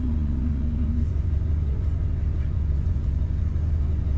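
Steady low rumble of a vehicle engine idling, with a short low hum over it in the first second.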